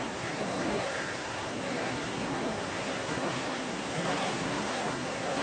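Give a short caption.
F-35B Lightning II in a jet-borne hover.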